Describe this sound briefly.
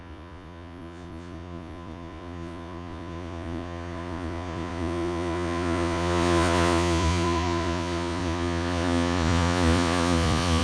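Diesel-hauled container freight train approaching and passing close by, its GL- and RL-class locomotives leading. The locomotives' engine note builds.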